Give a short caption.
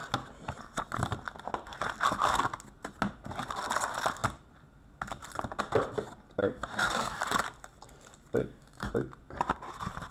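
Opening a cardboard Upper Deck hockey card box and handling its foil-wrapped packs: cardboard tearing and scraping, with the packs crinkling and clicking as they are pulled out in a row and stacked. The noises come in many short, sharp clicks and rustles.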